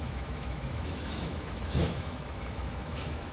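Race fuel pouring from a plastic jug into a large funnel, a steady rush of liquid broken by a few short gurgles, the loudest about halfway through.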